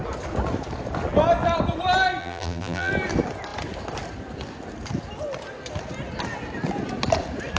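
A Household Cavalry horse's shod hooves clip-clopping at a walk on paving stones, mixed with crowd chatter and a raised voice about one and a half seconds in.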